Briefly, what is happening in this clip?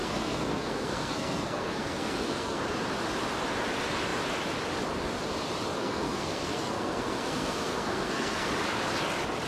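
Ocean surf breaking and washing up the beach in a steady wash, with wind buffeting the microphone.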